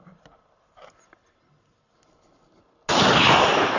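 A hunting rifle shot about three seconds in: a sudden loud blast that rings on and fades slowly. A few faint taps come before it.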